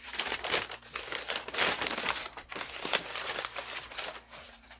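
Brown paper wrapping crumpled and rustled by hand as it is pulled off a boxed vinyl figure: a steady crackling, loudest about two seconds in and dying down near the end.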